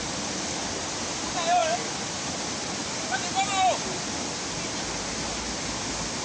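River rapids rushing steadily over rocks. Two short, loud shouts break through, about a second in and about three seconds in.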